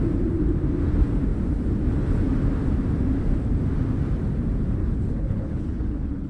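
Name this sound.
rumble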